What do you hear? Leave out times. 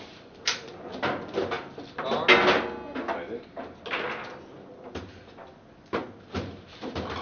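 Table football in play: sharp knocks and clacks of the ball and rods against the plastic figures and the table, coming in irregular bursts.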